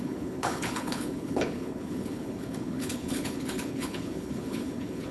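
Small metal clicks and ticks of copper connector pieces and set screws being handled and fitted by hand in a busbar end feed: two sharper clicks about half a second in, then lighter ticks. A steady low hum sits underneath.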